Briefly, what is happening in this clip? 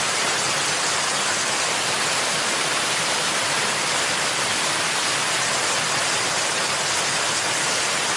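Waterfall: a steady rush of falling water, an even hiss with little low rumble, unchanging throughout.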